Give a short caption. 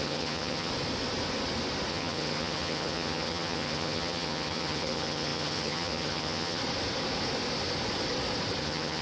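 Light aircraft's engine and propeller noise heard from inside the cockpit in flight: a loud, steady drone with no change in pitch.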